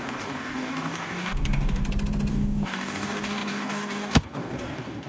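BMW E36's small 1.6-litre four-cylinder engine held at high revs while the rear tyres spin and smoke on grass. For about a second and a half it rises into a louder, rapid stuttering, and a single sharp bang comes near the end.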